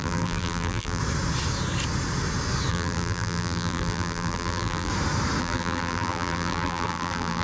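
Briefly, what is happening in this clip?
Steady outdoor background rumble of distant road traffic.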